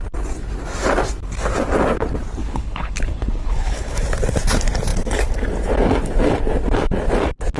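Close-miked crunching of crushed ice topped with passion fruit pulp, chewed in quick repeated clusters of bites, with a metal spoon scraping through the ice in a plastic bowl.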